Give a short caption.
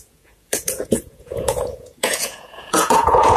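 Slime squelching and popping as fingers push it out of a plastic tub and handle it, mixed with clicks and knocks of the plastic tub on a wooden table, in irregular bursts.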